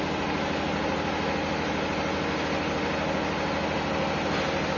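Steady low droning hum of a running engine, even and unchanging, over which the handling of the beads is not heard.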